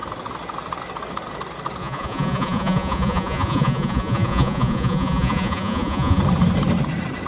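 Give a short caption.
Live-steam model Stanier Jubilee locomotive running slowly, heard close up from on board: a steady mechanical clatter of the engine and wheels on the track.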